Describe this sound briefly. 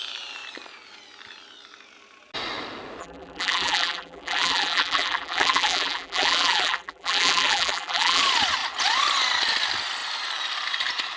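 Electric hand drill boring into the welded-up aluminium oil drain bolt boss of a motorcycle crankcase to make the hole for a new thread.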